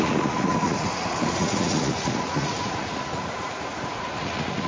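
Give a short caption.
Boeing 737-800's CFM56 turbofan engines running on the runway.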